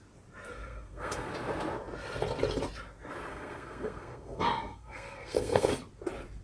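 Close-up eating sounds: stew slurped from a small bowl, with chewing and loud breathing between mouthfuls, in several irregular bursts.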